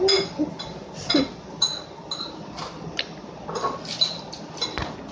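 Gum chewing close to the microphone: a scattered run of small wet clicks and short squeaky smacks. A brief hum comes near the start and a sharper click about four and a half seconds in.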